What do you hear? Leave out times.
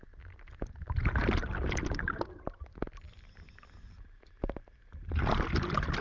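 Scuba diver breathing through a regulator, recorded underwater.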